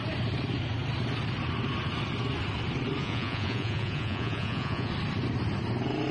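Several motorcycle engines running steadily in a low drone, held under load as the bikes pull against ropes held by a man.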